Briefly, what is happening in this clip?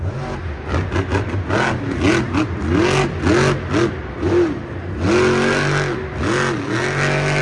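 Grave Digger monster truck's supercharged V8 revving hard, its pitch climbing and falling again and again as it is driven at the dirt jumps.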